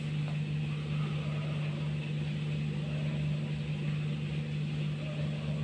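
Hisense dishwasher running in the last minute of its cycle: a steady low motor hum with a light hiss over it.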